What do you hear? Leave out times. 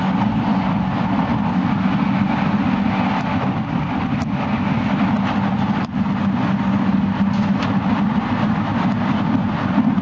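Running sound inside a JR West 221 series electric train at speed: a steady low running noise of wheels on rail, with faint steady tones and a few light clicks.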